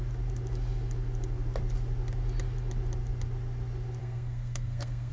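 Pen stylus tapping and scratching on a drawing tablet during handwriting, in scattered light clicks, over a steady low electrical hum.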